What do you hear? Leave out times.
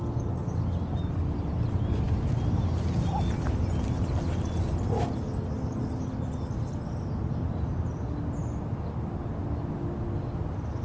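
Outdoor ambience: a steady low rumble with a few faint high bird chirps.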